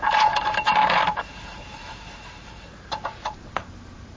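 Screwdriver turning a screw into a plywood bracket on a metal desk leg, a run of rasping, squeaky turns that stops about one and a half seconds in. A few light clicks follow about three seconds in.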